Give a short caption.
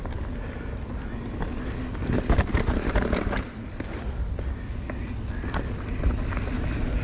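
Mountain bike being ridden over a dirt singletrack: steady tyre rumble and rushing noise.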